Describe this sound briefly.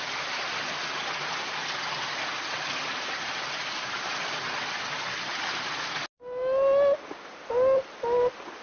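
A steady, even rushing noise like running water.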